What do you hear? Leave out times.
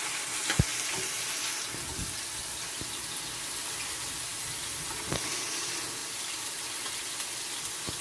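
Slices of pork tenderloin sizzling steadily in hot oil in a nonstick frying pan as they are laid in and fry. A few sharp clicks sound over the sizzle.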